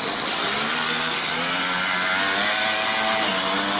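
Toyan FS-S100 four-stroke single-cylinder overhead-cam engine in an RC crawler running under load as the car drives. Its buzzing note rises a little and then sags slightly with the throttle.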